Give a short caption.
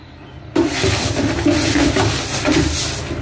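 Rice being washed in a pot under a kitchen tap.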